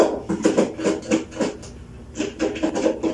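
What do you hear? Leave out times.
Hands scratching and rustling as they work an electrical wire into the terminal of a small circuit breaker on a wiring board: a quick run of short scraping strokes.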